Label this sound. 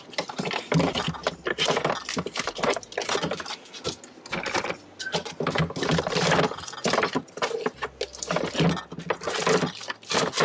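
fridge contents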